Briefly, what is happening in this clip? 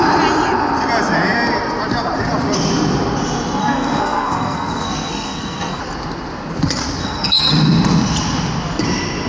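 Badminton racket strikes on a shuttlecock and sneaker squeaks on a wooden sports-hall floor during a rally, in a large echoing hall.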